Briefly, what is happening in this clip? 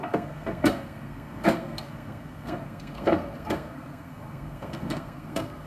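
Budgerigar pecking and biting at pea shoots in a plastic holder clipped to the cage wire: sharp, irregular clicks and taps, about fifteen of them, some in quick pairs.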